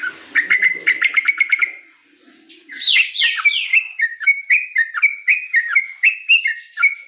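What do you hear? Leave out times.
Yellow-vented bulbul singing a long run of quick chirping notes.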